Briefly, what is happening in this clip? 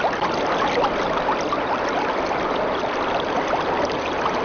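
Water of a stream babbling and rushing steadily, with no change in level.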